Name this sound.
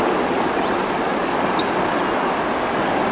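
birds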